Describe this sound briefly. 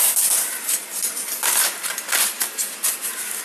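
Marker pen drawing on stiff paper: short, irregular scratchy strokes, with the paper shifting under the hand.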